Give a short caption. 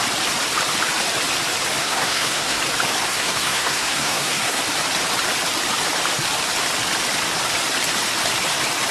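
Shakuransky waterfall pouring into its pool: a steady, even rush of falling water.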